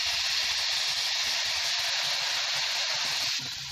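Water hitting hot ghee and fried grated coconut in a kadhai, sizzling and hissing steadily as it flashes to steam; the hiss drops off sharply about three and a half seconds in.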